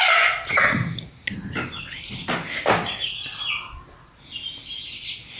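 Young chickens calling, with two loud, sharp squawks about half a second and half a second in, then softer repeated chirps.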